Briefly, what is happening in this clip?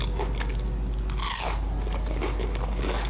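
Close-miked chewing of a crunchy tempura-fried sushi roll: small crunching clicks throughout.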